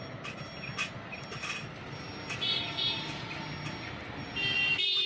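Street traffic noise with a vehicle horn blaring briefly about halfway through, then again louder near the end, the loudest sound here. A few sharp clicks come in the first two seconds.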